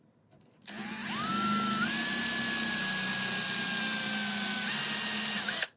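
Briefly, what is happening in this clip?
Electric drill boring into a PVC pipe in separate runs, each starting with a rising whine as the motor spins up.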